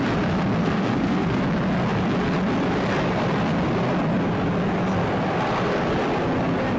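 A fighter jet flying overhead, its engine a steady, loud rushing noise with a low hum beneath it; the hum weakens about six seconds in.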